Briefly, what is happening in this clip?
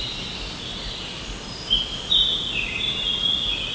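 Birds chirping and calling on and off over a faint steady background noise, with one louder call late on.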